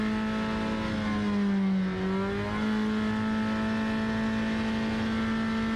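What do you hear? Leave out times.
Race car engines running hard at steady high revs.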